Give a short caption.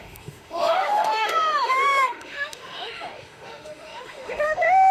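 Sideline spectators and players at an outdoor football match shouting.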